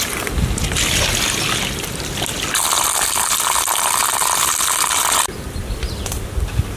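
Water sloshing and trickling as basmati rice is rubbed and squeezed by hand in a steel basin. Then the milky rinse water pours off the basin's rim in a steady rush for a few seconds, which cuts off suddenly about five and a half seconds in.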